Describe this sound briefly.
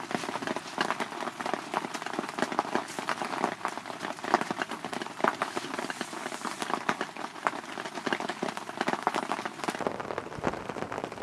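Rain falling on a camping tarp overhead, with many separate drops striking it at an irregular, steady rate.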